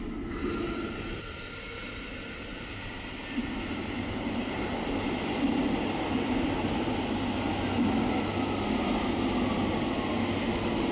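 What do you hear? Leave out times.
London Underground 1992 Stock Central line train running into the station platform.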